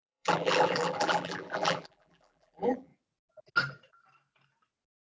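Ice cubes clattering into a large cocktail glass for a mojito, a rattling burst of a second and a half, followed by two lighter clinks.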